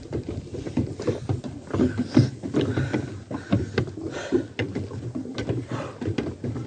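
A person out of breath, panting hard while climbing steep wooden stairs, with irregular soft footfalls and jacket rustle.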